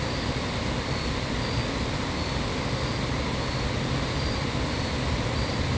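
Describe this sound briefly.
Steady low outdoor rumble, the kind a distant vehicle or aircraft gives.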